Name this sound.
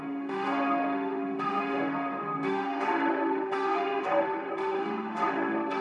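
church bell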